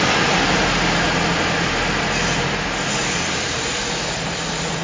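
East Midlands Railway Class 222 Meridian diesel multiple unit moving through the station, its underfloor diesel engines giving a steady drone that slowly fades.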